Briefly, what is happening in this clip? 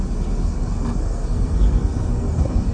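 Outdoor ambience: a steady low hum with faint, scattered short bird chirps.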